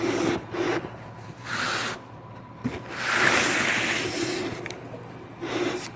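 Cardboard box with clear plastic tape or wrap being handled and rubbed right against the microphone: a run of scraping, rustling rubs, the longest and loudest about halfway through, with a few sharp clicks near the end.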